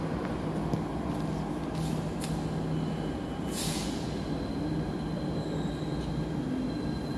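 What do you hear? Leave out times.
Jakarta MRT train pulling into the station behind the platform screen doors and slowing to a stop: a steady low rumble and hum.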